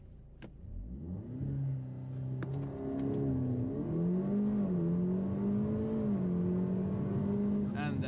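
Audi S3 8P's turbocharged 2.0 TFSI four-cylinder, stage 2 tuned with a 200-cell downpipe and resonator delete, accelerating hard from a standstill in a launch-control start, heard from inside the cabin. The engine note builds from about half a second in and climbs in pitch, dipping briefly twice as the dual-clutch gearbox makes quick upshifts into third.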